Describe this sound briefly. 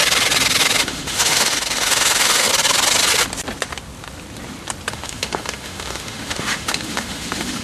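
Coarse 40-grit sandpaper rubbed over a hand-carved wooden piece: long stretches of steady, scratchy sanding, with a quieter middle stretch broken by a few sharp clicks.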